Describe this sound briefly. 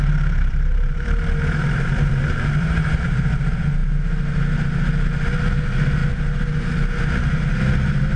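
Valtra N101 tractor's diesel engine running steadily under load while it pushes a snow plough.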